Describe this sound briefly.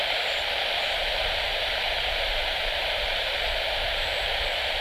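Air traffic control radio receiver hissing with static between transmissions, with no voice.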